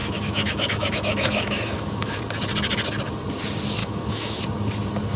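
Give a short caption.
Paper being rubbed flat onto chipboard by hand and a small flat tool: a run of uneven swishing, scraping strokes as the paper is burnished down.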